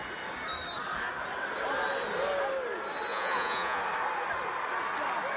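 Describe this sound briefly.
Arena crowd at a wrestling match, many overlapping voices shouting and cheering.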